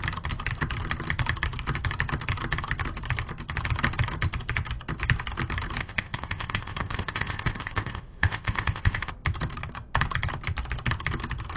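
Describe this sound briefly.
Typing on a Compaq-branded Cherry G80-1800 keyboard with vintage PCB-mounted Cherry MX Brown tactile switches and Cherry doubleshot keycaps: a dense, steady run of keystrokes broken by a few short pauses.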